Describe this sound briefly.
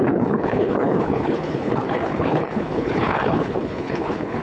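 Westland Whirlwind helicopter in flight, its rotor and engine making a steady hum.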